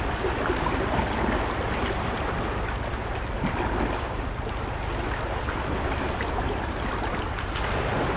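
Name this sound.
waves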